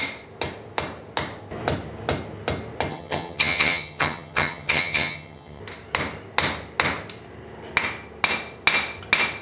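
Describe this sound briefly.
Hand hammer striking the top of a hot 10 mm square steel bar stood on end on the anvil, upsetting its heated bend into a sharp corner.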